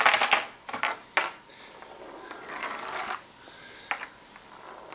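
Homemade spool tractor, a thread spool driven by a wound rubber band with a bamboo skewer arm, unwinding on a slick wooden tabletop: a loud, fast clicking rattle in the first half-second, then a few separate knocks and a softer scraping. The table is too slick for the spool to grip, so it slips rather than driving forward.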